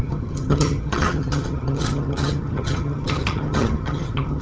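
Screwdriver clicking as it turns the air filter cover's securing screws on a Honda CBF125: a string of short, uneven ticks, about three a second.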